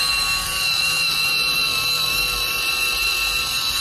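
Small motor of a handheld electric facial cleansing brush running steadily as the brush head works over the skin, a steady high whine.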